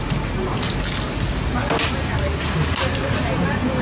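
Wet, squishy handling of goo-coated packets lifted out of a bowl of water and set down on a table, with sharp taps around two seconds in and again about a second later.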